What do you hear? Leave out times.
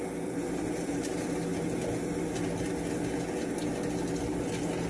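A steady low motor hum with a few faint clicks of handling.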